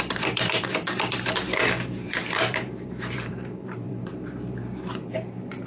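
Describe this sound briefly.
A deck of tarot cards being shuffled by hand.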